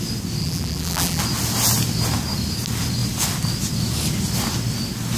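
Outdoor ambience: a steady high insect trill in the background, with a few light clicks and rustles in the grass.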